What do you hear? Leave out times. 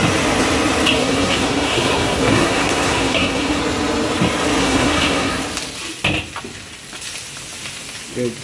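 Egg and vegetables sizzling in a steel wok, with a metal spatula clinking and scraping against the pan as they are stirred.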